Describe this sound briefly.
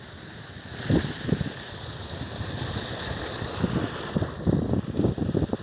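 Wind buffeting the phone's microphone in gusts.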